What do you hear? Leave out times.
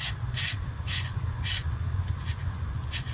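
Small plastic-and-metal clicks as the side battery cap of a Dagger Defense DDHS red dot sight is twisted by hand.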